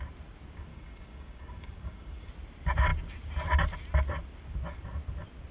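Low wind rumble on the microphone. About three seconds in come roughly a second of rustling and scuffing with soft knocks, ending in one sharper thump.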